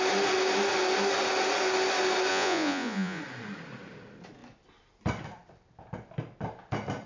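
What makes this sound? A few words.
blender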